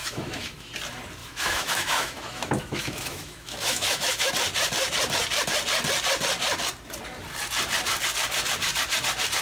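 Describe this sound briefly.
Hand brush scrubbing a rubber slide sandal on a concrete laundry tank, in runs of rapid back-and-forth strokes broken by short pauses.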